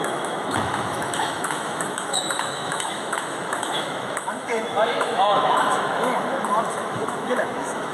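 A table tennis rally: the celluloid ball clicks sharply off paddles and table about twice a second, with voices echoing in the hall behind.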